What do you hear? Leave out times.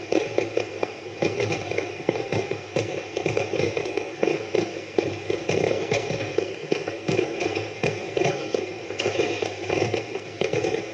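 Fireworks display: many aerial shells bursting and crackling together in a rapid, unbroken barrage of bangs.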